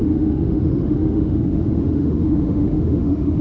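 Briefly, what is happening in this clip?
Cabin noise of a Boeing 737-700 climbing out, heard from a window seat over the wing: its CFM56-7B engines running at climb power with airflow over the fuselage, a steady low rumble with a constant hum in it.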